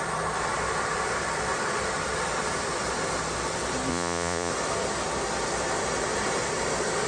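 Steam hissing steadily out from beneath a steam locomotive beside its driving wheels, a loud, even blow of steam.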